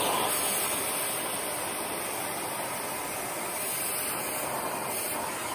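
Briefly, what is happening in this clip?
Shark Rotator Pro Lift-Away (ZU782) vacuum cleaner running in lift-away mode, its motor pulling air through the hose and a hand tool pressed to a carpet. It makes a steady rushing noise with a faint steady whine, swelling a little now and then as the tool moves over the pile.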